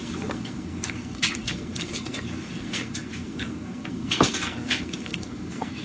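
A pot of nam ngiao soup simmering while a ladle stirs it, giving scattered soft pops and small clicks over a steady low hum, with one sharper click about four seconds in.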